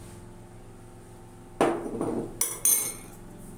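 Kitchenware knocking: a glass bowl and metal spoon against a metal sieve. One sharp knock comes about two seconds in, followed by a few lighter, ringing clinks.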